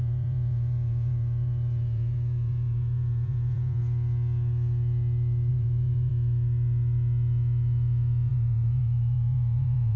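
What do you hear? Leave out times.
A steady low hum with many even overtones.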